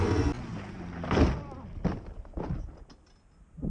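A Yamaha Banshee ATV crashing in a flip: one loud hit about one and a half seconds in, then a few lighter knocks and thuds as it comes to rest, with a last knock near the end.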